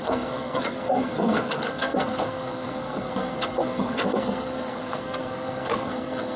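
Steel door panel being handled and fitted on a welded steel smoker box, giving a handful of irregular light metal knocks and clanks with short ringing.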